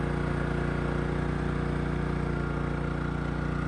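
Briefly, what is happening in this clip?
Wacker GP2500 portable gas generator with its Honda engine running steadily at constant speed.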